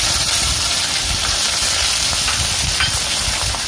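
Shallots and green chillies frying in hot oil in an aluminium kadai: a steady sizzle, with a light click about three seconds in.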